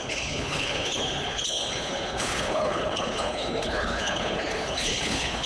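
Badminton rally in a large hall: sharp racket strikes on the shuttlecock, several scattered through, over a steady murmur of crowd voices.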